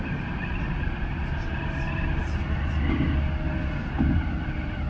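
Alstom Citadis 302 tram running along the track, heard from the driver's cab: a steady low rumble of wheels on rails with a wavering high whine over it, and a few dull knocks.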